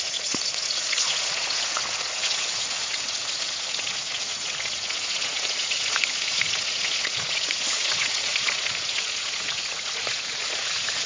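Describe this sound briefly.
Whole climbing perch (koi fish) sizzling as they fry in hot mustard oil in an aluminium kadai, with occasional clinks of a spatula against the pan.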